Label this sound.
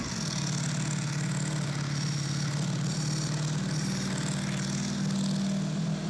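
motorcycle engine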